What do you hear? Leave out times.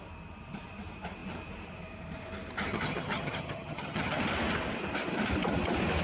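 Stadler FLIRT electric multiple unit (PKP Intercity ED160) approaching and running past close by, growing steadily louder.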